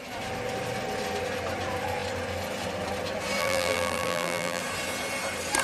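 Meat and bone bandsaw running steadily, its blade cutting through beef pushed into it by hand. A sharp click near the end.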